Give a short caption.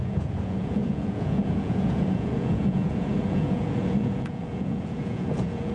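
Inside a moving train: a steady rumble of wheels on the track, with a faint whining tone that comes and goes several times.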